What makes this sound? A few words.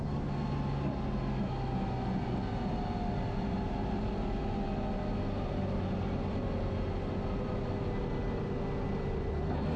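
car engine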